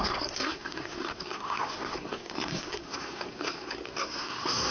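Close-miked chewing of a potato chip: a run of small, crisp crunches with wet mouth sounds, and a short breath blown out near the end.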